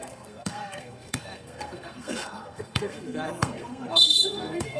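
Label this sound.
volleyball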